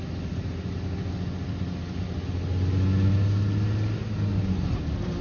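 Car engine and road noise heard from inside the cabin while driving. About halfway through it gets louder and the engine note rises slowly as the car accelerates.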